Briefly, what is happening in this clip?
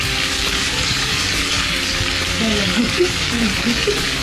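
A tomato and onion mixture sizzling in a hot frying pan with a steady hiss, stirred with a silicone spatula.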